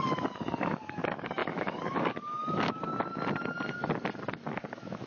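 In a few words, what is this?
siren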